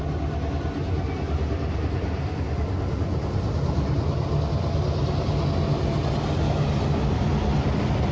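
Two NSW 42 class diesel-electric locomotives, each with an EMD 16-567C two-stroke V16 engine, running with a deep, steady rumble as they cross a steel girder bridge overhead, the sound slowly growing louder.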